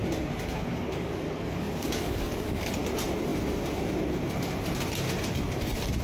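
Pigeons in a loft cooing over a steady, dense rumble of noise, with scattered sharp clicks that come more often near the end as the birds shift and flap.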